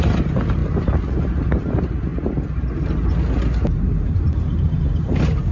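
Steady engine and road rumble heard from inside a moving car.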